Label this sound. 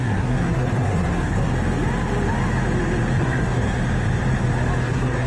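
ambience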